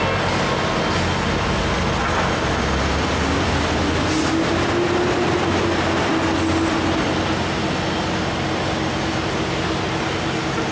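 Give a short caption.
Nathan K5LA five-chime air horn on an approaching Coaster cab car, sounding three long chords with a brief one before the last: the long-long-short-long grade-crossing signal. Under it runs a steady low rumble.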